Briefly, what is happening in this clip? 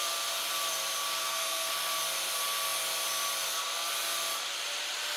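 Bauer 1864E-B 4½-inch corded angle grinder switched on and running steadily at full speed.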